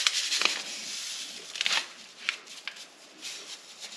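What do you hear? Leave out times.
Small paper vanilla-sugar sachets being crinkled and torn open, a series of short crackling rustles.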